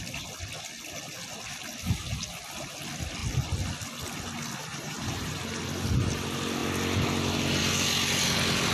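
A motor vehicle's engine hum comes up about halfway through and grows louder toward the end, over a steady background hiss with a few soft knocks.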